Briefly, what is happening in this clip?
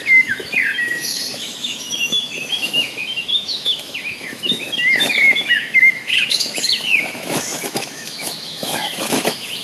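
Small songbirds chirping and singing in repeated short phrases throughout, with scattered crunches and scuffs of feet moving on gravel.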